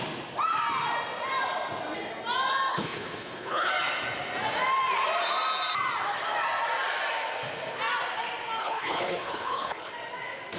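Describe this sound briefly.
Volleyball match play in an echoing gymnasium: repeated sharp smacks of the ball being hit, mixed with players and spectators shouting and calling out.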